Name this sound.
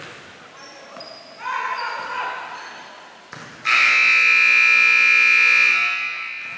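scoreboard horn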